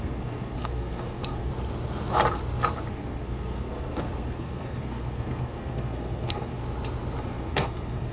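Plastic joints and parts of a Transformers Human Alliance Leadfoot action figure clicking and snapping as they are moved by hand: a few separate small clicks spread out, with a slightly louder double click about two seconds in and another near the end, over a steady low hum.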